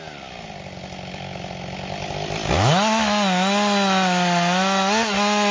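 Husqvarna 560 XP two-stroke chainsaw engine coming off the throttle and dropping to a low idle. About two and a half seconds in it is revved sharply back to full speed and held there, its pitch dipping slightly as the chain cuts through spruce branches.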